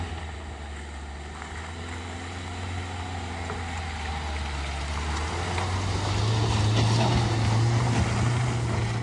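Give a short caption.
Dacia Duster 4x4 with its 1.5 diesel engine pulling uphill through mud.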